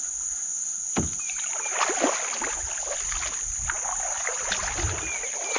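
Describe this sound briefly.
Canoe paddle strokes.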